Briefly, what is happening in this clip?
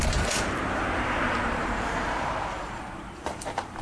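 A wooden front door being knocked on and handled.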